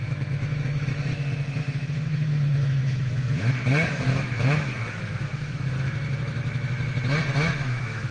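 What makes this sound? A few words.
snowmobile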